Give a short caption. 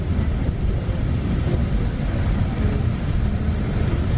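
Tour bus engine and road noise heard from inside the moving bus: a steady low rumble.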